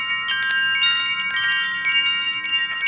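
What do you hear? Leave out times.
Wind chimes ringing: many clear, lasting tones struck at irregular moments.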